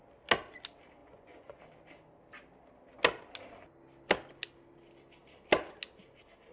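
Hand-held manual staple gun firing staples through foam padding into a wooden chair seat board: about six sharp snaps, irregularly spaced, some followed by a smaller click.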